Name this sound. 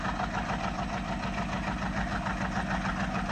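diesel locomotive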